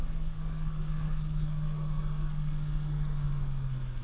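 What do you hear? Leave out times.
An Audi TT's engine running hard on a race track, heard from inside the cabin.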